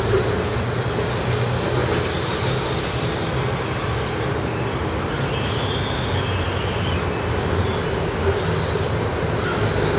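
Steady low rumble of passing vehicles. About halfway through, a high whine rises and falls over a couple of seconds.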